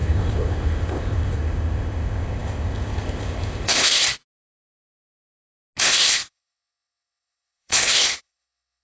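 Outdoor ambience with a low rumble, then three camera shutter clicks about two seconds apart, with dead silence between them: forensic photos being taken of the body.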